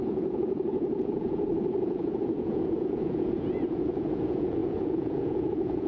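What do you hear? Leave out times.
The guangan, a bamboo-bow hummer strung across the top of a large Balinese bebean kite, droning in the wind: a loud, buzzy hum holding one low pitch without a break.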